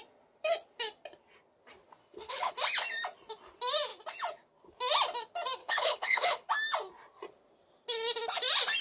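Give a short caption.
Alaskan Malamute playing with a green squeaky rubber ball: a series of high, wavering squeaks in short bursts.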